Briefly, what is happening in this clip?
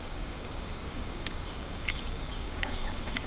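Steady, high-pitched drone of insects, with short bird chirps here and there and a few sharp clicks scattered through.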